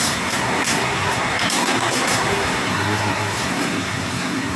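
Oil sizzling steadily under egg-and-vegetable pancakes frying on a flat steel griddle, with a few sharp clicks in the first half.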